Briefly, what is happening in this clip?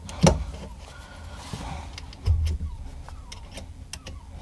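Scattered clicks and knocks of hands, tools and parts being handled in a cramped boat locker.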